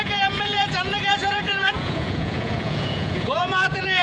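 Protesters shouting slogans in a loud, raised voice: a quick run of syllables held at one pitch for about two seconds, then a pause filled with steady traffic noise, then another shout near the end.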